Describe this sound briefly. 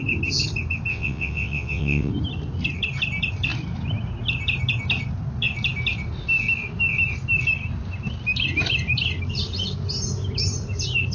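Small birds chirping and trilling, with many short high notes and quick rattling trills one after another, over a steady low rumble.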